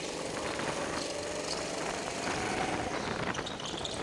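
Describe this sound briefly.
Go-kart engine heard onboard, its pitch rising and falling as the kart speeds up along the straights and eases off for corners.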